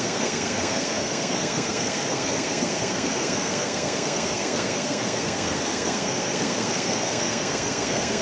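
Steady rushing of a rain-swollen river's fast, muddy current.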